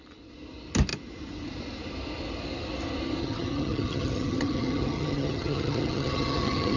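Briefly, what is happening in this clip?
An 8 kW Chinese diesel air heater running full bore.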